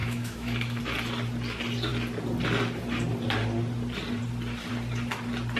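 People chewing kettle corn with mouths near the microphone: soft, irregular crunching, quiet throughout, over a steady low hum.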